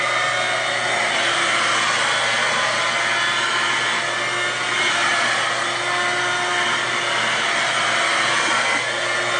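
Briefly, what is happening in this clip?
Handheld vacuum cleaner running steadily.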